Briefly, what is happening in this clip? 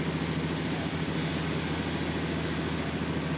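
Sawmill running steadily as it saws a large trembesi log: an unbroken engine drone with a low hum and a hiss over it, holding level throughout.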